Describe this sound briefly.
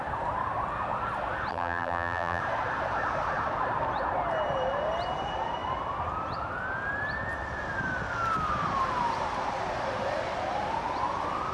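Emergency-vehicle siren in a slow wail.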